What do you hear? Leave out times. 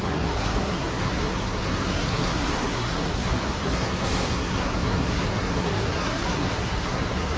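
Ocean surf breaking and washing over the rocks of a jetty, with wind rumbling on the microphone.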